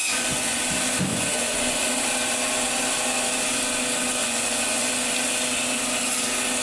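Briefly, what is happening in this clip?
Meat band saw running with a steady hum, its blade cutting through pieces of aair catfish in short rasping passes.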